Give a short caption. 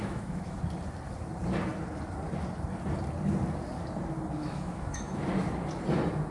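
Indistinct background voices, with a low rumble on the phone's microphone in between.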